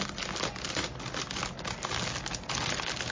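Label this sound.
snack bag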